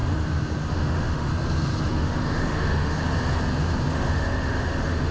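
Steady wind noise buffeting a helmet-mounted action camera on a moving motorcycle, with the engine's even drone underneath.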